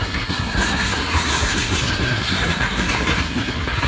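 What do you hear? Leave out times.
A freight train of open gondola wagons rolling past steadily, its wheels clattering over the rail joints in a continuous run of clicks, with a thin steady ringing tone underneath.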